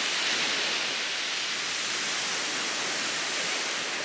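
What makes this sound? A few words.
surf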